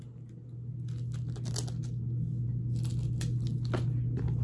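Paper food packaging being handled: scattered crinkling and tearing over a steady low hum.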